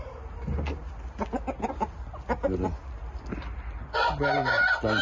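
Rooster clucking in short calls, then a long crow, the loudest sound here, starting about four seconds in.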